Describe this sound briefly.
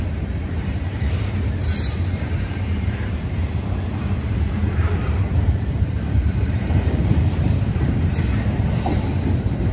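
Norfolk Southern double-stack intermodal train's container cars rolling past at close range: a loud, steady, heavy rumble of wheels on rail, with several short, sharp, high-pitched noises.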